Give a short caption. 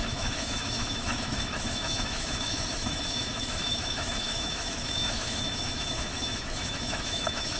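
Spinning reel cranked steadily, its gears whirring with fine rapid ticking, as a hooked fish is reeled in on a bent rod.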